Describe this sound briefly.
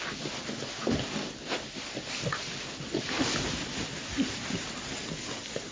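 Oxford Sandy and Black piglets moving about and rooting in straw bedding, a rustling noise with scattered clicks.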